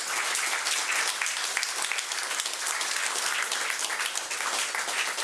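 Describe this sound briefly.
Audience applauding.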